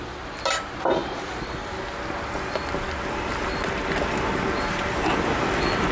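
Two sharp knocks against a stainless steel mixing bowl about half a second in, then a steady background rumble that slowly grows louder while a spatula stirs the batter in the bowl.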